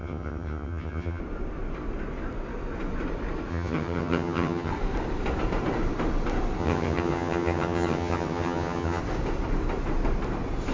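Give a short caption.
Subway train running along an elevated track.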